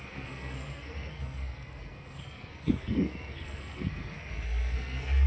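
Outdoor street-side ambience: a steady low rumble that swells near the end, under high, rapidly repeated bird chirps, with a brief louder sound about two and a half seconds in.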